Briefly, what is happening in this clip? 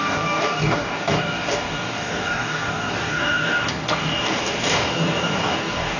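Canon multifunction copier making a copy. A few clicks and knocks come first.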